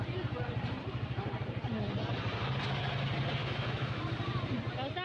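A small engine running steadily with an even low throb, under faint talk. The throb thins out near the end.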